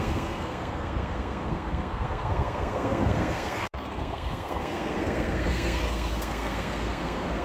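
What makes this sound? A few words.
wind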